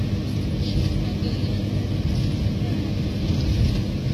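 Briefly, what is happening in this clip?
Motor vehicle driving along a road, heard from inside the cabin: a steady drone of engine and road noise.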